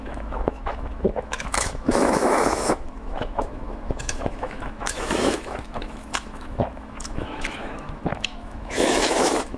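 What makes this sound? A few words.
eating noodles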